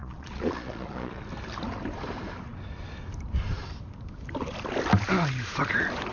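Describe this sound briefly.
Paddling a canoe: irregular paddle strokes, water splashing and sloshing against the hull.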